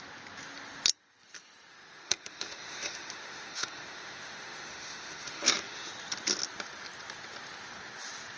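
Needle-nose pliers clicking and scraping against a trailer axle's cotter pin and spindle nut as the pin's legs are pried back: scattered small metal clicks, the sharpest a little past the middle and a quick cluster soon after.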